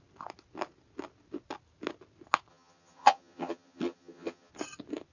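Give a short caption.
Crunching and chewing as pieces of a red clay saucer are bitten off and chewed.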